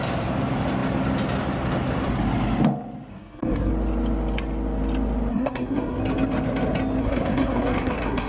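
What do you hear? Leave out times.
Compact tractor engines running steadily while soil is worked, with scraping and knocking of dirt and rocks. The sound changes abruptly a few times.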